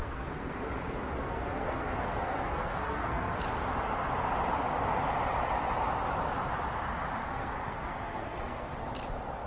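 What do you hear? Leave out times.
Airbus A380-800's four jet engines at taxi power, a steady rumble and hiss.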